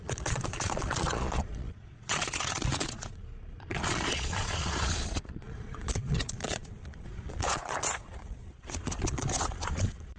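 A car tyre rolling over and crushing objects on the road: a string of about six separate bursts of crunching and crackling, each a fraction of a second to over a second long, with short quieter gaps between them.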